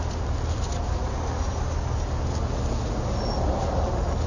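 Steady low rumble of city traffic, with scattered sharp clicks and a short high bird chirp a few seconds in.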